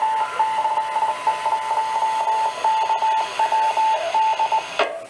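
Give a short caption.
Ham radio transceiver receiving Morse code: keyed beeps of long and short length over a steady higher tone and radio hiss.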